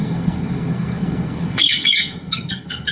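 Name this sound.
parakeet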